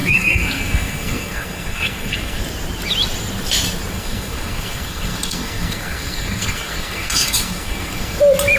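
Birds chirping in short, quick calls, with a few sharp clinks of a small metal slotted spoon against a miniature brass pot. Near the end a lower two-note call sounds twice.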